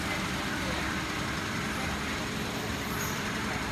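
Factory machinery running with a steady hum and hiss, a low drone underneath and no distinct knocks or strokes.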